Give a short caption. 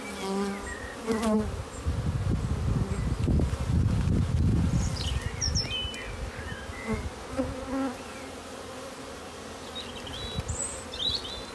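Honeybee colony humming steadily from an opened hive while a frame is lifted out.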